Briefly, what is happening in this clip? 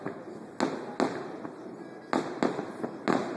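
Aerial firework shells bursting: a run of about nine sharp bangs at irregular intervals, some in quick pairs.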